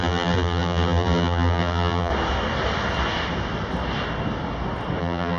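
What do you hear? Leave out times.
Eight TF33 turbofan engines of a B-52 Stratofortress running at takeoff power: loud, steady jet noise as the bomber rolls down the runway and lifts off.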